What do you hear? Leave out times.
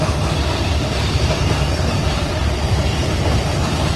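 Freight train wagons rolling past on the track.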